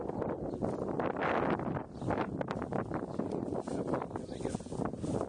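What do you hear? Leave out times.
Wind buffeting the camera microphone outdoors, a loud, uneven rumble that keeps swelling and dropping.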